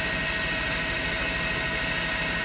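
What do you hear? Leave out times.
Steady helicopter engine and rotor noise with a constant high whine.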